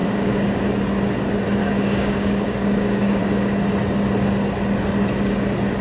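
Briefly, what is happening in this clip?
A steady low hum over a constant hiss.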